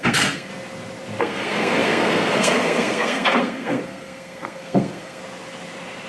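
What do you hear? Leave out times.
Chalkboard being handled: a sharp knock.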